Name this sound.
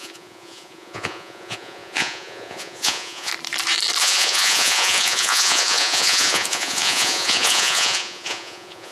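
card pack wrapper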